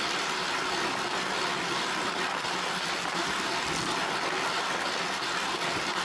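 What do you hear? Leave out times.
Steady, even road and wind noise of a moving vehicle on a ride, with a few sharp clicks scattered through it.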